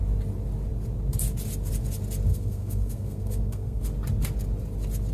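A cat playing with a feather toy on a tiled floor: faint scratchy rustles and light clicks of the toy and paws on the tiles, clustered between about one and four and a half seconds in, over a faint low steady hum.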